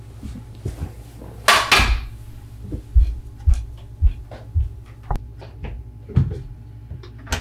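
Someone setting things down with a loud clatter about one and a half seconds in, then walking across the floor in steady footsteps, about two a second, to a door, with a sharp click near the end.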